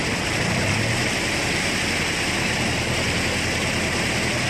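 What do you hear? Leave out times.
Mahindra Arjun Novo 605 DI-i 4WD tractor's diesel engine running steadily under load as it drives a PTO rotavator through wet paddy mud, the engine note wavering slightly in pitch. The rotavator blades churn and splash the wet soil.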